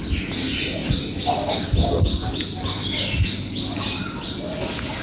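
Birds chirping: many short, high chirps that fall in pitch, repeated every fraction of a second, with a few faint low thumps.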